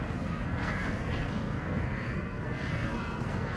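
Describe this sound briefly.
A steady, loud mechanical drone like an engine running, its tone slowly sweeping up and down.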